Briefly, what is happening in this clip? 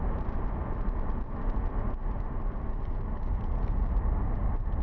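A car driving along the road: a steady, unbroken low rumble of tyres, engine and wind.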